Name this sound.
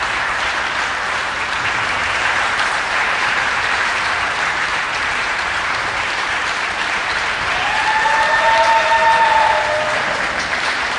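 audience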